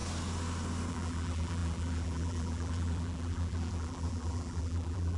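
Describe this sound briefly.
Diesel engines of a tractor and combine harvester running steadily at close range, giving a deep, even drone with a hiss above it.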